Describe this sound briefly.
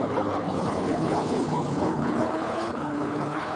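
Several AMCA speedway cars' engines running at once, their pitches rising and falling as the cars move on a dirt oval.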